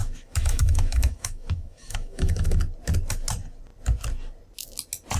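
Typing on a computer keyboard: irregular runs of keystroke clicks with short pauses between them.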